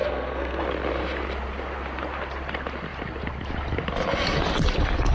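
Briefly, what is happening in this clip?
Shallow, fast river riffle flowing and splashing close to the microphone.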